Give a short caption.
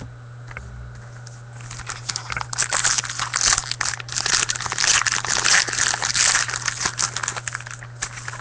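A 2013 Panini Contenders Football trading-card pack torn open by hand, its wrapper crinkling.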